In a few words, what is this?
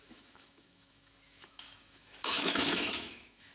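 sewing machine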